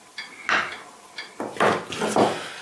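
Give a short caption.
Kitchen knife cutting cooked chicken pieces and knocking down onto a cutting board: about five sharp knocks spaced irregularly.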